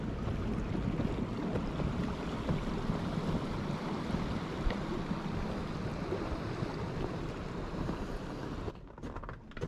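Steady rushing of a small mountain creek flowing open between snow banks. It cuts off about eight and a half seconds in, leaving a few short crunching footsteps on snow.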